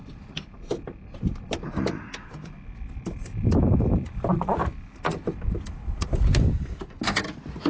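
Clicks, knocks and scuffing of tackle being handled on a fiberglass boat deck, with two louder bouts of rubbing and thumping about three and a half and six and a half seconds in.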